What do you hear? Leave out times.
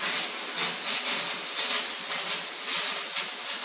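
Kärcher DE 4002 steam cleaner jetting steam through its red-tipped nozzle onto bathroom tiles and grout, a loud, steady hiss.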